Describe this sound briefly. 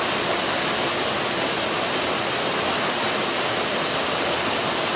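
Steady rush of water falling over a stone fountain ledge.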